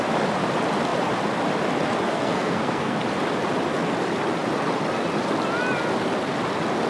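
Shallow mountain river rushing over boulders and stony riffles: a steady, even rush of water.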